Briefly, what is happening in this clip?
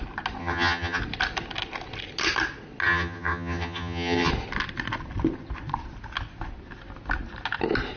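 Small precision screwdriver working screws out of a Siemens Synchropower vacuum cleaner motor's metal housing: irregular clicks, ticks and scrapes of the metal tool on screws and casing.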